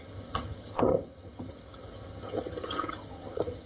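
Glass tumblers knocking: a sharp clink at the start and a louder one about a second in. Faint small sounds follow in the second half, likely sipping and swallowing of the punch.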